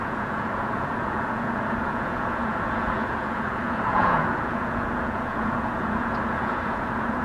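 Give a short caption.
Steady road and engine noise of a moving car heard from inside the cabin, picked up by a dashcam, with a few brief swells along the way.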